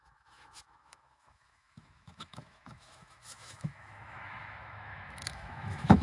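Rustling and handling noise with small clicks as a storage bin lid behind the seats is worked, with one sharp clack about six seconds in, the loudest sound, as the lid is lifted.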